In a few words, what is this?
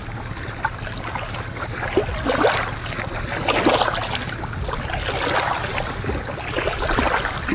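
ocean waves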